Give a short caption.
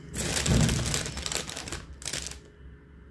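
Clear plastic packaging bag crinkling as it is handled, in two spells.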